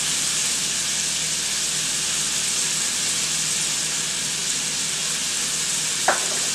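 Shrimp frying in butter and olive oil with chopped garlic in a stainless steel pan: a steady sizzle. One brief click comes near the end.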